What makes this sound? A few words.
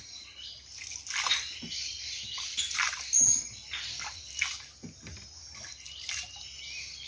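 outdoor ambience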